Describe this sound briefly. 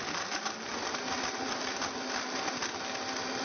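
High-speed blender running steadily at full speed, blending soaked almonds and a date in water into almond milk: an even, unbroken whir with a steady hum under it.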